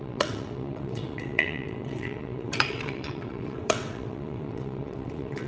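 A utensil clinking against a glass mixing bowl while eggs and sugar are beaten by hand, with about five sharp, irregular clinks.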